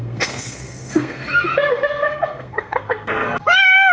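A cat meows once, loudly, near the end, a single call that rises and falls in pitch. It is preceded by a few softer, short squeaky sounds.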